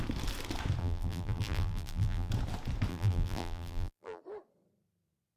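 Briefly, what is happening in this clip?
Weimaraner puppies play-fighting on blankets: a busy mix of rustling, scuffling and knocks with short yips.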